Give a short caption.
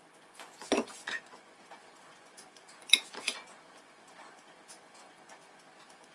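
Metal serving spoon and ladle clinking and scraping against stainless-steel pots and a glass baking dish: scattered knocks, with a few louder clatters.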